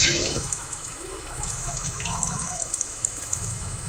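Onion samosas deep-frying in hot oil: a steady sizzle with small scattered crackles from the bubbling oil.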